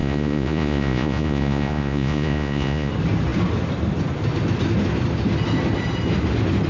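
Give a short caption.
Norfolk Southern work train cars rolling past, with a steady rumble and the click of wheels over rail joints.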